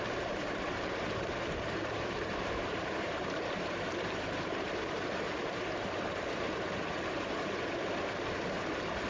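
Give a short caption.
Shallow river rapids rushing and splashing over rocks and boulders: a steady, unbroken water sound with no pauses.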